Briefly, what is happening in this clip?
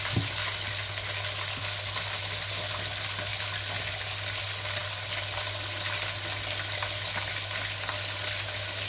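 Cod frying in a hot pan, a steady sizzle with a few sharp clicks.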